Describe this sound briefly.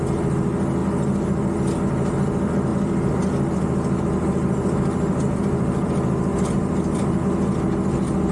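Tractor engine running steadily at a constant pitch.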